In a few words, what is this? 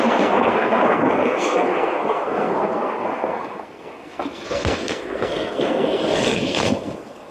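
sea waves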